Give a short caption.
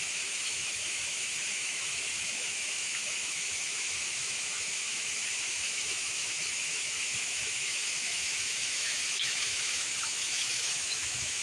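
Steady rushing of river water.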